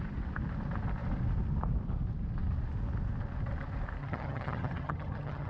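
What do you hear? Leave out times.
Riding noise from an electric mountain bike on a dirt forest singletrack, picked up by a helmet-mounted action camera. A steady low wind rumble on the microphone sits under the crunch and hiss of tyres on soil and leaves, with scattered small clicks and rattles from the bike.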